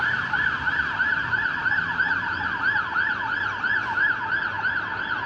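Fire engine's siren sweeping rapidly up and down in pitch, about three sweeps a second, over a faint engine and road rumble. It fades slightly near the end as the appliance drives away on an emergency call.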